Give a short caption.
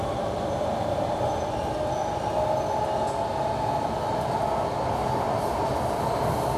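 Kawasaki C151 metro train running at speed, heard from inside the car: a steady rumble of wheels on rail, with a whine that holds around the same pitch throughout.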